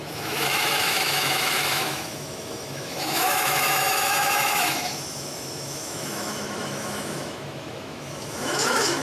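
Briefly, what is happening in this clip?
Joint motors and gear drives of a 7-DOF robot arm whirring in repeated bursts as the arm moves, over a steady low hum.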